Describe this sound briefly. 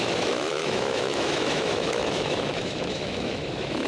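KTM 450 SX-F four-stroke single-cylinder motocross engine heard from on board under race riding, revving hard and falling back over and over through gear changes and corners. The engine note briefly drops off a few times before pulling up again.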